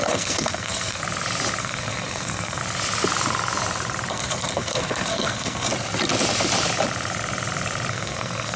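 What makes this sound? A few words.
bait container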